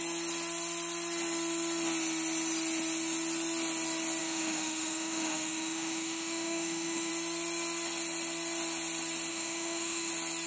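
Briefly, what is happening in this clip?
Electric angle grinder motor of a homemade three-wheeled grass cutter running steadily with a high whine as it is pushed through dry grass, its pitch dipping slightly a couple of times.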